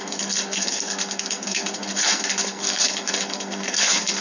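Foil wrapper of a Panini Certified hockey card pack crinkling and tearing as it is pulled open by hand: a run of small rapid crackles with a few louder crinkles, over a faint steady low hum.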